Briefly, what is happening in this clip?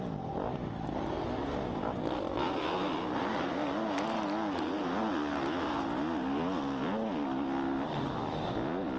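Motocross bike engine heard from the bike's own onboard camera.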